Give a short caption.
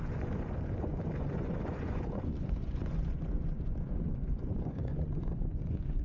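Steady wind rumble buffeting the onboard microphone of a blokart land yacht as it rolls over tarmac.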